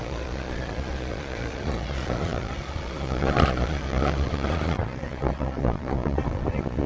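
Wind buffeting the microphone over a steady low rumble of a moving motorbike, with a brief sharp sound about three and a half seconds in.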